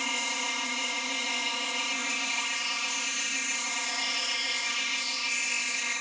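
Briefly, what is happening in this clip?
Simplex fire alarm horn/strobes on the NAC 1 circuit of a Simplex 4006 panel, set off by a manual pull station and sounding together in one continuous, steady, buzzy horn tone.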